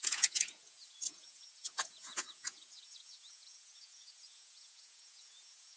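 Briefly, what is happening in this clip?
Nylon tent fabric rustling and jointed tent pole sections clicking together as a tent is laid out and its poles assembled, in scattered short bursts with long quiet gaps, over a faint steady high hiss.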